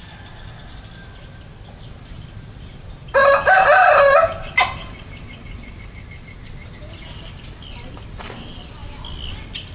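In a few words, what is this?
rooster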